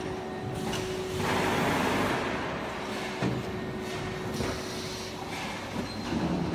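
Factory machinery running, with a steady mechanical noise and a faint steady hum. About one and a half seconds in, a louder rushing hiss swells for about a second, and a few sharp clicks follow.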